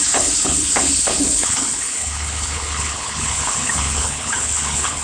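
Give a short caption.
Onions and ground chicken sizzling in a non-stick frying pan.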